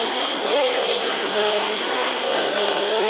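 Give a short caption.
Handheld electric stripping tool running against the sheet steel of a car fender, grinding off primer and old body filler, with a steady high whine over the grinding.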